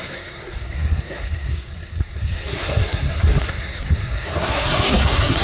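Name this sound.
ocean waves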